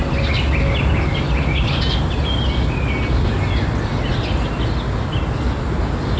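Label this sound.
birds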